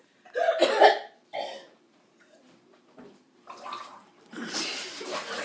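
Coughing and sputtering from a girl's throat irritated by ground cinnamon inhaled during the cinnamon challenge: several separate bursts, with a quiet gap in the middle.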